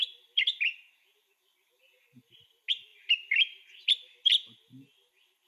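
Common bulbul (Pycnonotus barbatus) singing from a played-back field recording: two short phrases of quick, sharp notes, the first right at the start and the second about three seconds in.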